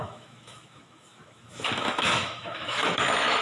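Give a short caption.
Wire balloon whisk clinking and scraping against a stainless steel mixing bowl as thick cake batter is stirred, in scattered knocks.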